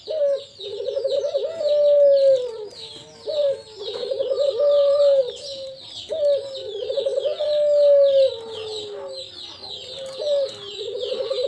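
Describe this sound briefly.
Barbary (ringneck) dove cooing over and over.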